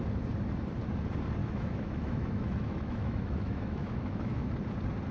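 Steady engine and road noise inside the cab of a moving vehicle, with a constant low hum and no sudden changes.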